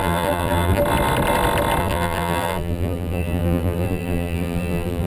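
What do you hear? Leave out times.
Wind buffeting the microphone on a sailboat under way, with water rushing along the hull, a steady rumble throughout.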